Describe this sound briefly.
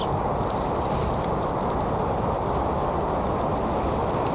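Eurasian tree sparrows feeding on sunflower seeds at a stump feeder.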